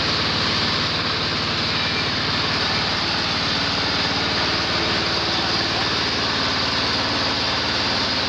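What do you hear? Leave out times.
Small single-cylinder diesel engine running steadily while it belt-drives a paving-block press.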